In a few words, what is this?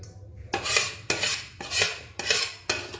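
spoon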